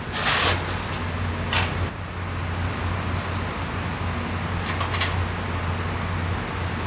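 A few light metallic clicks of hand tools against the motorcycle's rear axle and brake parts over a steady low hum, with a short scrape about half a second in.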